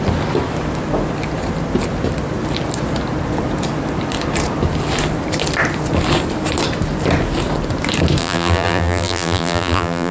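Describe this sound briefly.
Hands kneading butter into a soft, sticky yeast donut dough on a wooden board: sticky squelching and tearing as the dough is pulled and pressed.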